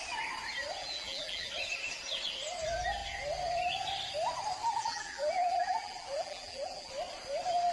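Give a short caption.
Several birds singing and calling outdoors.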